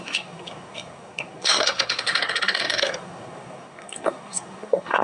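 A water bottle's cap being twisted open, a fast run of sharp clicks lasting about a second and a half, followed near the end by a few soft sounds of drinking from the bottle.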